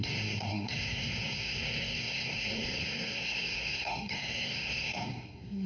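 Electric doorbell ringing in three presses: a short ring, a long ring of about three seconds, then another short ring, each starting and stopping with a click. A single click follows near the end.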